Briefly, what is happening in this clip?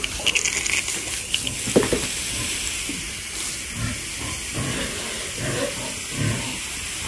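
Hose spraying a strong jet of water over pigs and a concrete pen floor.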